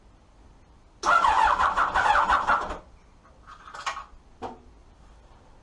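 Electric starter cranking the 1988 Kawasaki ZX-10's inline-four for under two seconds without it catching: the bike's no-start, which the owner traces to a fuel pump that gets power but delivers no fuel. A shorter, quieter noise and a click follow.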